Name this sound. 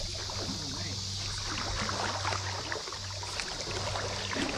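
water splashing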